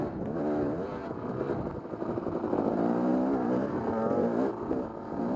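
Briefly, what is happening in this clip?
KTM dirt bike engine running under throttle while riding on a dirt trail, its pitch rising and falling continuously as the throttle is worked.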